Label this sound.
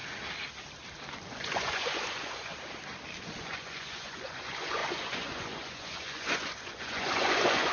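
waves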